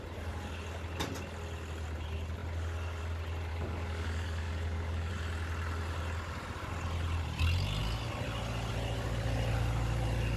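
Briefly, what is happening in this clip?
Heavy diesel engine of a Hydra mobile crane running steadily.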